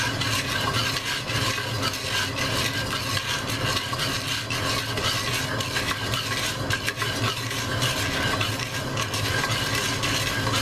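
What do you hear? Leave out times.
Coffee beans being stirred in a ceramic pot during home roasting: a continuous dense rattle and scrape of many small ticks.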